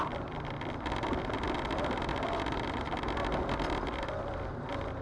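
Jeep Wrangler's engine running steadily as it drives slowly over rough, wet trail ground, heard from inside the cabin, with a few short knocks and rattles.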